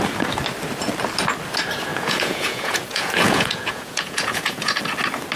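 Irregular light clicks and taps of a coil-spring compressor being fitted and adjusted onto a car's front coil spring, with a short scrape about three seconds in.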